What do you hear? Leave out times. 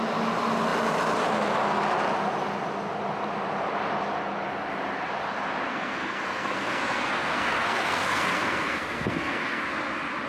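Cars passing on a two-lane road.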